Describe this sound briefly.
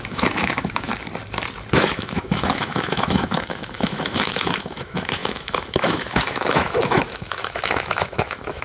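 A mail-order package being opened by hand: its wrapping crinkling and rustling.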